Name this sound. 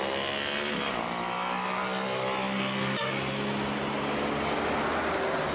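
jet airliner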